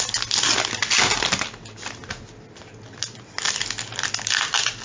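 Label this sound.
card pack wrapper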